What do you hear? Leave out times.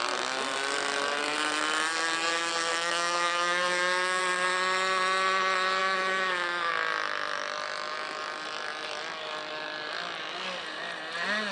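Single-cylinder nitro glow engine of a radio-controlled model speedboat running flat out on 10% nitro fuel.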